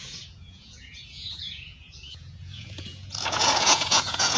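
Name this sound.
birds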